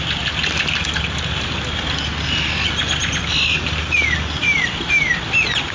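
A bird calling outdoors: four short notes, each sliding downward, in quick succession about two thirds of the way in, over a steady low background rumble that stops just before them.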